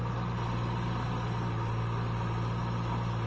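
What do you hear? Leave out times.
Heavy diesel engines of a JCB 3DX backhoe loader and a New Holland tractor running at a steady idle.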